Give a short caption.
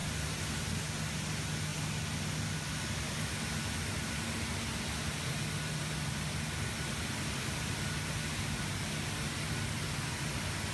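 Paper machine running at production speed, about 810 m/min: a loud, steady drone of a low hum under an even hiss, with a faint thin high whine.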